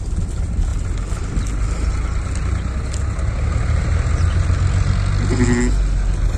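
Sheep bleating in a flock: one short call at the very start and another about five and a half seconds in, over a steady low rumble.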